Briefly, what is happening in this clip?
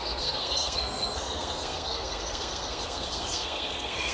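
Many birds chirping and calling together in quick overlapping notes over a steady low wind rumble.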